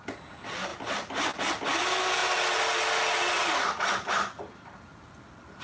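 Cordless drill driving a screw into wood: a few short trigger bursts, then a steady run of about two seconds, then two more quick bursts as the screw seats.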